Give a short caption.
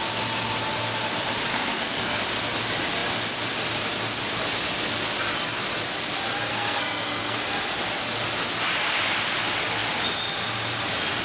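Steady machinery noise on a factory floor, with a constant high-pitched whine and a low hum beneath.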